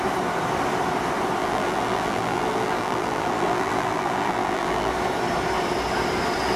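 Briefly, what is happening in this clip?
A train running past on the line, a steady rushing rumble of wheels and engine that holds evenly throughout.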